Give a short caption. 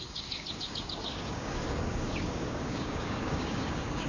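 Ambient island soundscape: waves washing in.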